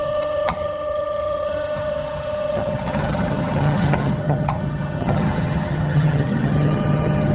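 Overhead hay crane working as its grab lifts a load of hay: a steady high whine from the crane's drive throughout, and from about three seconds in a louder low rumble with a few clunks as it hoists and moves.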